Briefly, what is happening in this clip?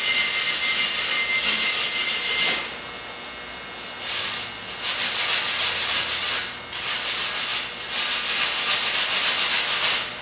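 A brush scrubbed hard back and forth over fresh stick welds on steel brake rotors, cleaning off the slag and spatter after welding. It comes as long runs of rapid brushing strokes, broken by several short pauses.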